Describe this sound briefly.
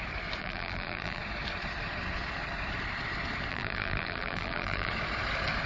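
Sewer vacuum truck running, its engine and suction pump making a steady, noisy drone that grows gradually louder throughout.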